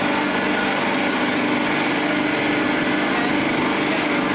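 Outboard motor on a small open boat running steadily under way, a constant drone at an unchanging pitch.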